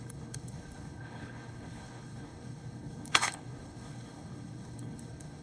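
Steel lock pick scraping and ticking against the pins in the cylinder of an old brass Segal padlock held under tension: scattered faint clicks, with one sharper click about three and a half seconds in.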